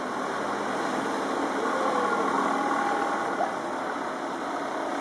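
Street traffic ambience: a steady hum of vehicle engines and road noise, starting abruptly.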